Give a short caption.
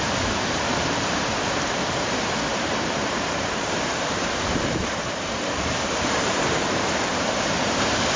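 Sea surf breaking and washing over a rocky volcanic shore: a steady, loud rush of water.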